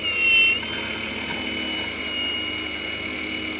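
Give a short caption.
Radio-controlled scale Hitachi Zaxis 870LCH hydraulic excavator: a steady high whine from its hydraulic pump as the boom, arm and bucket dig. The pitch steps up and down as the controls are worked, with brief louder swells.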